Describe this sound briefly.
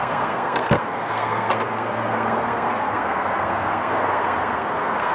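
Steady road traffic noise.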